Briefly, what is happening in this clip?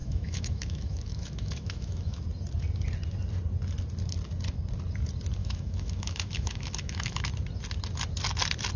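Plastic seasoning sachet from a Maggi noodle pack crinkling and crackling as it is torn open and shaken out over a steel pot.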